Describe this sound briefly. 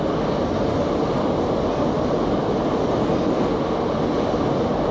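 Metro train running at speed through a tunnel, heard from inside the passenger car: a loud, steady rumble that runs on without a break.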